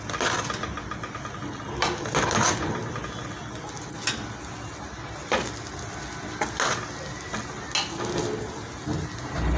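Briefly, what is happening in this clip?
Metal spoon stirring fried rice in a metal pot: irregular clinks and scrapes as the spoon knocks against the side of the pot, about a dozen through the stretch.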